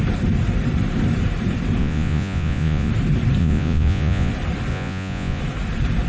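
Steady rain with a low, rolling thunder rumble under it. The rumble swells about three and a half seconds in and eases toward the end.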